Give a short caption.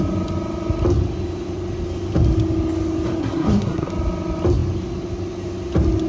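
Hydraulic crimp-curving press on a roof sheet roll forming machine running in automatic mode.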